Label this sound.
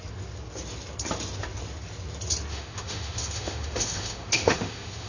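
stirring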